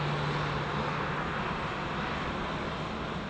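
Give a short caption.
Jet engines of a taxiing Boeing 737 running at low taxi thrust.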